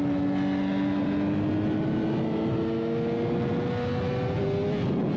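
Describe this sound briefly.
Four-cylinder 1000cc superbike engine on the move.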